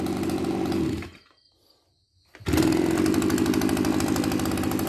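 Makita MEM2610U brushcutter's small petrol engine idling steadily, then switched off about a second in and running down to a stop. After about a second of quiet it fires up again at once and settles back into a steady idle, showing it restarts easily.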